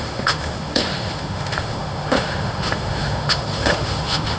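A basketball bouncing on a concrete driveway: four separate, unevenly spaced thuds, the second and third the loudest.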